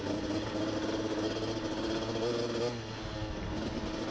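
Off-road vehicle engine running under way on a rough dirt track, its pitch rising and falling several times as the throttle opens and closes, with wind noise on the microphone.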